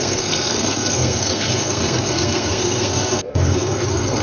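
Battered chicken pieces deep-frying in hot oil in a saucepan, a steady sizzling and bubbling. It breaks off for a moment about three and a half seconds in.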